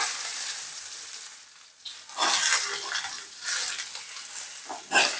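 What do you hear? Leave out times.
Sliced onions hitting hot oil in a kadai, where mustard seeds have already spluttered, and sizzling loudly.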